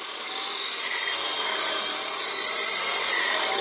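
Metal-cutting chop saw running steadily as its blade grinds through steel exhaust tubing, a loud high-pitched grinding whine.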